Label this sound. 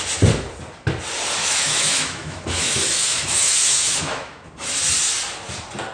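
drywall sander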